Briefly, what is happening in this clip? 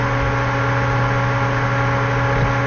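Steady electrical mains hum: a low drone with several constant higher tones above it.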